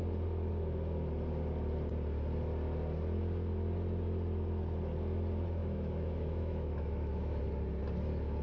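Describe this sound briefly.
Polaris RZR Pro XP side-by-side's twin-cylinder engine running steadily under way off-road: a continuous low drone that wavers only slightly.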